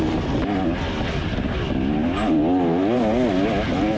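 2024 KTM 300 XC's two-stroke single-cylinder engine running under a rider on a dirt trail, its revs rising and falling rapidly as the throttle is worked.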